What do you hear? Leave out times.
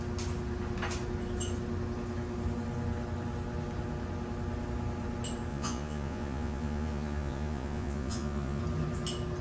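Steady low hum with a few light clicks and taps scattered through it.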